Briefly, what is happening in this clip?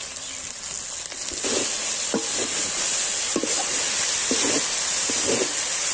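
Broccoli stir-frying in hot oil in a large metal wok: a steady sizzle, with a flat metal spatula scraping and tapping against the pan as it turns the florets.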